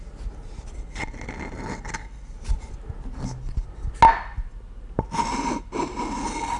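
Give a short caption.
Fingers tapping and scratching on an embossed ceramic mug close to the microphone, in irregular light taps with short pauses.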